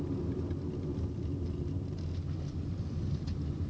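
Steady low rumble of a car on the move, heard from inside the cabin: engine hum and road noise.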